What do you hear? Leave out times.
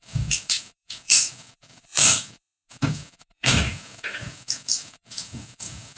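K'nex plastic rods and connectors being handled and snapped into place: a series of sharp plastic clicks and snaps.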